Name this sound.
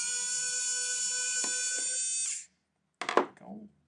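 electric screwdriver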